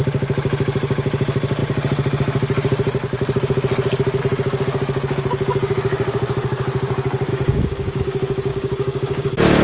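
KTM RC 200 motorcycle's single-cylinder engine running at low speed with a fast, even pulse as the bike is eased over rocks, with a single thump. Near the end it suddenly gets louder and rougher as the bike pulls away over loose gravel.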